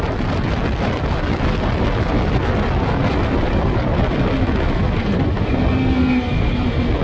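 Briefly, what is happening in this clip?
The Yamaha R1 inline-four motorcycle engine of a Phoenix R1 kit car running under way on track, heard from the open cockpit with a dense rushing noise around it.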